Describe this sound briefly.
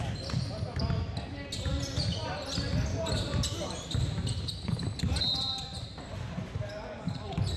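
Basketball game on a hardwood court: a ball bouncing repeatedly on the floor, a few short high sneaker squeaks, and players' and spectators' voices calling out.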